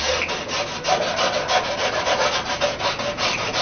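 Crayon scribbling fast on a stretched canvas: a dry scratchy rubbing in quick back-and-forth strokes, several a second.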